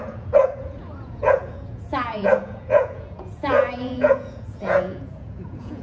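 A dog barking about eight times in short, separate barks, some clipped and a couple drawn out, while held in a stay on a trainer's commands. This is the barking the trainer calls arguing.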